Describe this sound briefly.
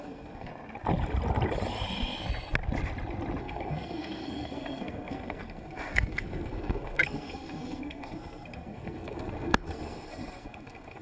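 Hookah diver breathing underwater through a surface-supplied air regulator: a bubbling rumble of exhaled air that swells and fades several times, with hissing bubble bursts on some of the breaths.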